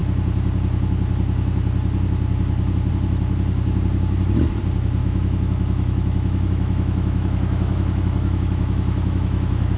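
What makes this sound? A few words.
motorcycle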